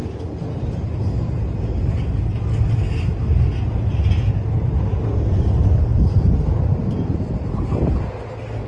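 Double-stack intermodal freight train rolling past, its container well cars making a steady low rumble of wheels on rail, with a dip in loudness near the end.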